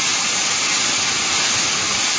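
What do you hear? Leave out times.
Stahlwerk plasma cutter cutting sheet metal.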